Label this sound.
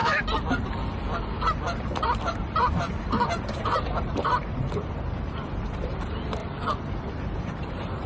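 goose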